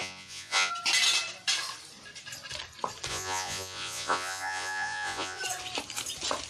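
Sharp knocks and crunches from a stone aattukal (traditional stone wet grinder) as its cylindrical stone is turned over coconut pieces and tomato. A chicken calls twice in the background, about half a second in and again around four and a half seconds in.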